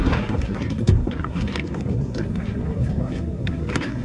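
Sounds aboard a small fishing boat on the water: a steady low rumble with scattered clicks and knocks, and a faint steady hum underneath.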